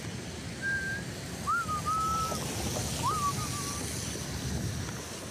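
Someone whistling three short notes, each rising and then held, over the steady hiss of heavy rain and a low rumble of city traffic.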